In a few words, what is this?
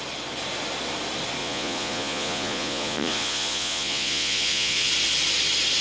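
steam locomotive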